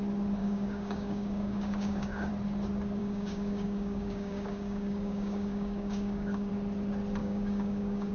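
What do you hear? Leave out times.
Trolleybus riding along, heard from inside: a strong electric hum holds one pitch throughout over steady road rumble.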